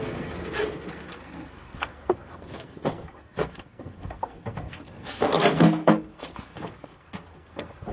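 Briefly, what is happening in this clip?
Handling noise from a handheld phone being moved about.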